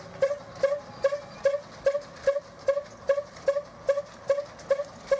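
Slow stationary engine running steadily, with a sharp pop about two and a half times a second, each pop carrying a short mid-pitched note.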